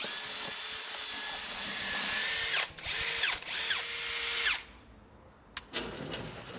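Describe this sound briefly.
Ryobi cordless drill with a paddle mixer spinning in a plastic bucket, mixing plaster with water, with a steady whine.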